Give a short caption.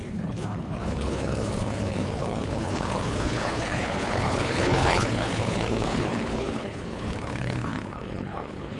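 Classic 500 cc racing motorcycles running on the starting grid, a steady low engine drone.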